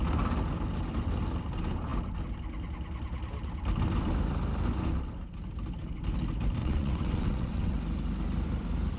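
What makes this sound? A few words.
aircraft engine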